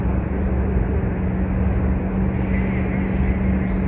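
Steady low outdoor rumble with a constant low hum running through it.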